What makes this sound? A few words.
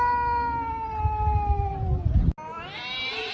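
cat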